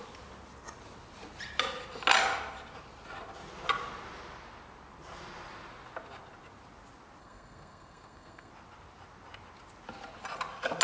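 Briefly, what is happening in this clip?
Scattered taps and knocks of tools and wood being handled.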